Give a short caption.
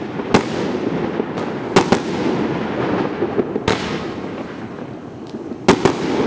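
A 100-shot 30 mm consumer fireworks cake (Evolution Fireworks Rambam 3.0) firing a continuous barrage.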